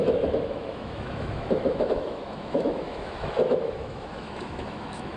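Wind buffeting the microphone aboard a small fishing boat, a steady rumble with louder gusts about half a second, one and a half, two and a half and three and a half seconds in.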